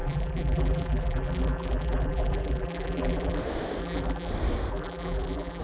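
Sea surf churning and breaking against rocks, with wind buffeting the microphone in an uneven low rumble.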